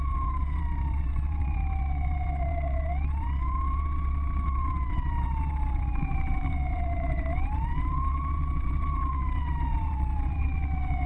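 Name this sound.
siren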